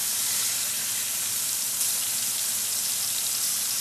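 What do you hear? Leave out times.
Beef burger patties sizzling steadily in a hot griddle pan while a spatula turns them, with a couple of faint clicks from the spatula.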